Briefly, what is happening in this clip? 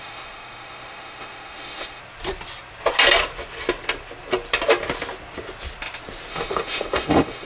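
Cardboard rubbing and sliding as a small card box is worked open by hand.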